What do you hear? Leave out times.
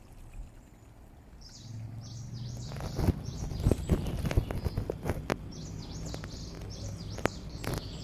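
Small birds chirping in quick repeated phrases throughout.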